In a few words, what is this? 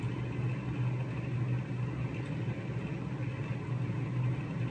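exhaust fan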